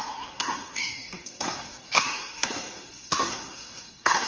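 Pickleball rally: paddles hitting the hollow plastic ball and the ball bouncing on the court, about seven sharp pops in under five seconds, echoing in a large hall, with a brief squeak about a second in.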